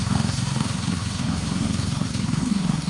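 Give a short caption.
Wheel Horse garden tractor's engine running steadily under load while it pulls a single-furrow plough through soil.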